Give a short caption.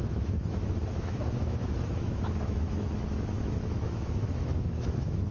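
A vehicle's engine drones steadily, with road and wind noise heard from inside the cab as it drives.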